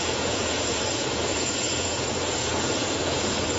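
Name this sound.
helicopter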